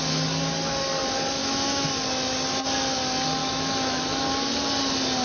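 Air-powered dual-action (random orbital) sander running steadily on a paint panel, a constant whine over hissing air, while finish-sanding with a 3000-grit disc on a soft interface pad to cut out 1500-grit scratches.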